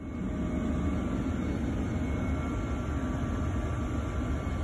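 Steady low drone of an aircraft's engines heard from on board, with a few faint steady whining tones over the rumble; it starts abruptly just after the beginning.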